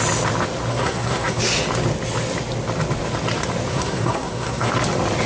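Pork simmering in a steel pot, a faint steady bubbling patter. Near the start come a couple of light knocks as a glass bowl is tipped against the pot to slide a frozen block of pork blood in.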